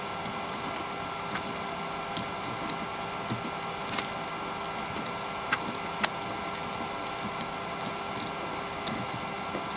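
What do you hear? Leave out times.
Soldering iron working the solder joints of a circuit board: scattered small sharp clicks and crackles at irregular intervals over a faint steady hum.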